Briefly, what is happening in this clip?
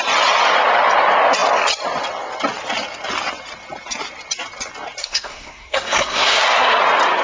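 Strings of 9mm pistol shots from a CZ SP-01 Shadow fired in rapid succession, in several clusters separated by short pauses while the shooter moves between positions.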